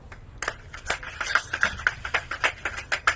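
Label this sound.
tapping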